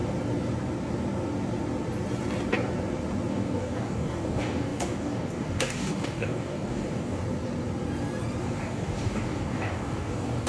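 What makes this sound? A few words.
spatula and wok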